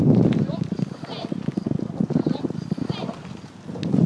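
Wind rumbling on the microphone for about the first half second, then a quick, irregular run of light knocks and rattles, with faint high calls over them.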